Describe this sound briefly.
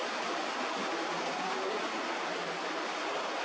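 Steady rushing of water with wind noise, even and unbroken throughout.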